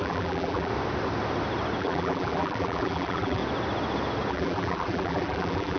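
River in full flood after a typhoon, its fast brown water rushing past as a loud, steady noise that never lets up.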